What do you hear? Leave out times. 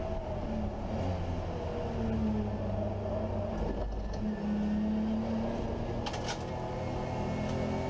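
BMW E30 race car's engine heard from inside the cockpit under hard acceleration, its pitch climbing in steps through the gear changes.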